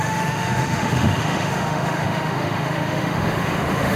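Small motorcycle engine running steadily on the move, with a short burst of noise near the end.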